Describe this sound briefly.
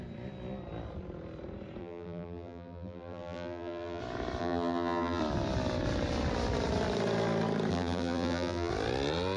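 Radio-controlled model airplane's motor and propeller droning overhead.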